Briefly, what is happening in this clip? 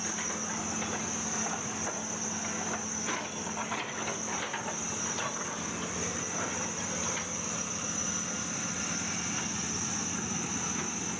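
Cat 320D long-reach excavator's diesel engine running steadily under work, with a steady high-pitched whine over it and a few short knocks.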